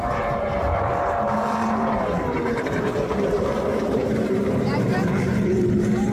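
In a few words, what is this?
boat engine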